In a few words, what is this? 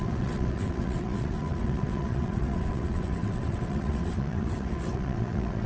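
pencil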